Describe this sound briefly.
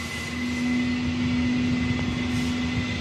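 Clay mixing machine running empty, its motor-driven vertical-shaft paddle agitator spinning in a stainless steel tank: a steady mechanical hum with a thin high whine.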